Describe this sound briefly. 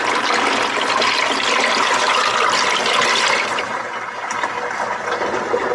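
Water poured from a glass measuring cup into the top fill opening of a tower ultrasonic humidifier, running down into its tank. It comes in several pours.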